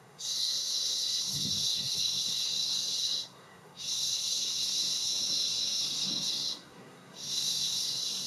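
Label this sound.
insect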